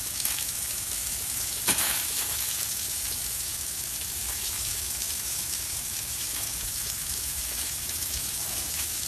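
Garden hose spraying water onto a horse's chest and legs and splashing on the wash-rack floor, a steady hiss of spray. A sharp click sounds about one and a half seconds in.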